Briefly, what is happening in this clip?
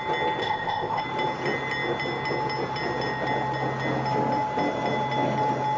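A narrow-gauge train passing close, its cars' wheels clattering over the rails with the locomotive running.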